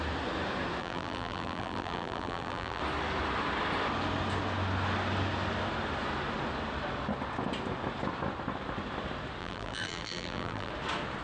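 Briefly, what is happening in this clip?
Steady street traffic noise.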